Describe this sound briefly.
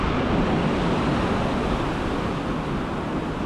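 Ocean surf breaking and washing in shallow sheets of foam over the sand, swelling and easing in steady rushes, with wind buffeting the microphone.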